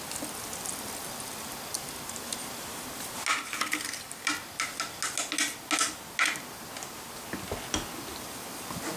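Wooden chopsticks knocking and scraping against the rim of a glass bowl: a run of about a dozen sharp clicks over three seconds, starting about three seconds in, as thick chile marinade is scraped out onto pork. Near the end come a few softer clicks as the chopsticks start stirring the meat in a ceramic bowl.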